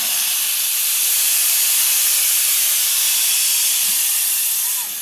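Steam hissing steadily from the low front end of LMS Stanier Class 8F steam locomotive 48305, standing at the platform, escaping beneath the buffer beam. It eases a little about five seconds in.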